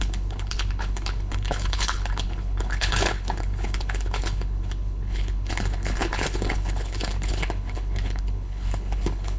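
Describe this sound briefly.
Foil wrapper of a Panini Select basketball card pack crinkling and tearing as it is opened by hand: an uneven, continuous run of sharp crackles.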